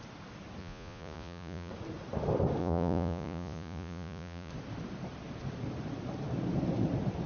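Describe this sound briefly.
Steady rain with thunder.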